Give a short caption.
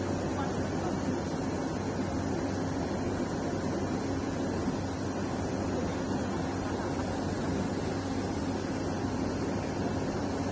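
The engine of a heavy lifting machine running steadily, a constant low hum over a rushing noise, as it holds a concrete U-ditch section on slings.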